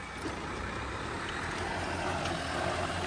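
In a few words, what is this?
tractor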